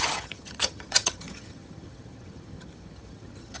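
Paper rustling and a few small clicks at the start as a sticker is handled and pressed onto a planner page.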